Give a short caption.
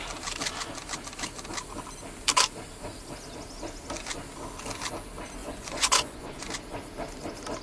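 China Railways JS-class 2-8-2 steam locomotive working a freight train, its fast, even exhaust beats growing louder as it approaches.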